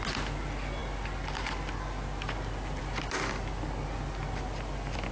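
A few scattered plastic clicks and knocks as the battery pack of an Asus Eee PC Seashell netbook is pushed and seated into its bay, the loudest click a little after three seconds in.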